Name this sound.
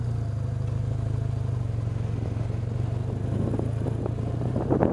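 motorcycle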